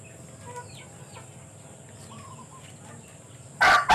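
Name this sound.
rooster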